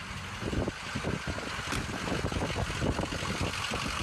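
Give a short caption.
Ford 6.0 Power Stroke turbo-diesel V8 idling, a steady low hum heard from inside the cab.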